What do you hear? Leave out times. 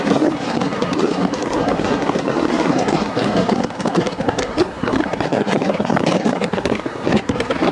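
Vehicle driving on a gravel road: a steady rush of tyre noise thick with irregular crackling and popping of small stones under the tyres.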